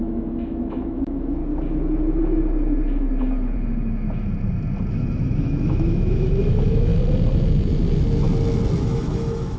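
Car engine running with a deep rumble, its pitch dipping and then climbing before it holds steady, the sound starting to fade near the end.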